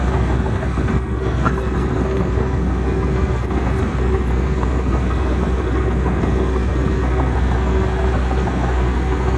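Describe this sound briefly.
Diesel engine of earthmoving machinery running steadily at an even speed, with a low hum and a faint held tone over it.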